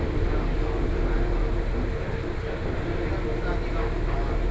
Taipei Metro Brown Line
from Songshan Airport Station to Xihu Station, Sony PCM D50 + Soundman OKM II
台北市 (Taipei City), 中華民國, 9 July, 16:18